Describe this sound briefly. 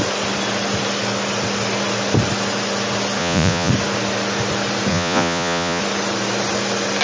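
Pine boards and metal pipe clamps being handled on a workbench: a run of wooden knocks, clunks and scrapes.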